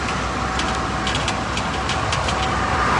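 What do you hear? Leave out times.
Steady road traffic noise: motor vehicles running.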